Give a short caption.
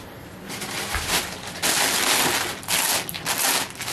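Clear plastic packaging of a folded suit piece crinkling and rustling as it is handled and set down.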